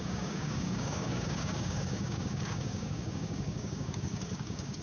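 Low engine rumble of a motor vehicle passing, growing louder about one and a half seconds in and then easing off.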